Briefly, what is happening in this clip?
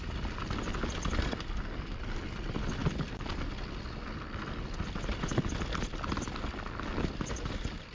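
Mountain bike riding down a rocky trail: a steady rush of wind on the microphone with frequent sharp knocks and rattles as the tyres and frame hit rocks.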